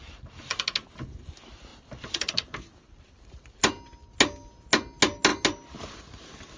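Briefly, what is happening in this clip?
A hand ratchet clicking in short runs, with metal clinks of socket and wrench, as the lower suspension arm's mounting bolts are tightened to torque plus an angle.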